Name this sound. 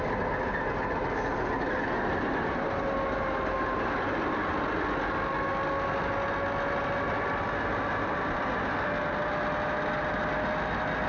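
diesel engine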